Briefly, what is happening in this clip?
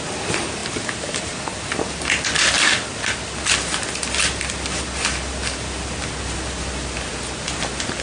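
A QiYi stickerless 4-layer Super Square-1 puzzle being scrambled by hand: its plastic layers click and clack as they are twisted. The clicks are light and irregular.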